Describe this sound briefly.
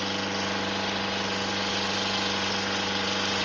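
Detroit Diesel 4-71 two-stroke diesel of a Dynahoe 200-4 backhoe-loader, running loudly and steadily.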